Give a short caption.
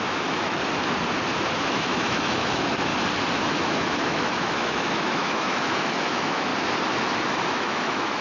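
Small ocean waves breaking and washing up the shore: a steady surf noise that swells and eases slightly.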